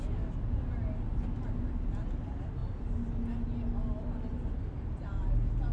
11 Pier 11/Wall Street - Hoboken/NJ Transit Terminal, New York, NY 10005, USA - Pier 11 Rockaway Ferry
Sounds of the Rockaway Ferry docking at Wall Street/Pier 11.